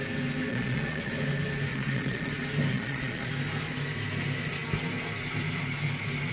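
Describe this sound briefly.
Toilet cistern refilling: a steady hum of water running through the fill valve, with a thin whistle that slowly rises in pitch.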